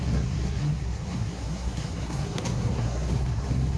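Steady low rumble of road traffic, with a couple of light clicks about two to two and a half seconds in.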